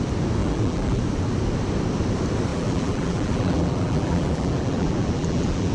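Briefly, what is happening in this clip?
Heavy surf washing over shoreline rocks: a steady, loud rush of churning water.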